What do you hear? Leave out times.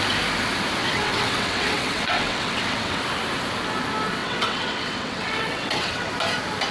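Minced meat sizzling as it fries in a large, wide, shallow steel pan, while a metal spatula stirs it, scraping and clinking against the pan again and again.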